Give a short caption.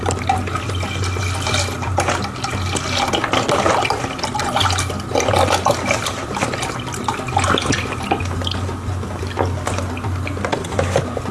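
Whole milk pouring from a carton into a stainless steel saucepan, splashing unevenly into the liquid as the pot fills.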